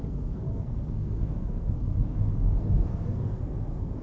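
Steady low rumble of a car's road and engine noise heard from inside the cabin while driving, swelling slightly about three seconds in.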